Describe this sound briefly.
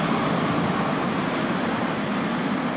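Road traffic passing.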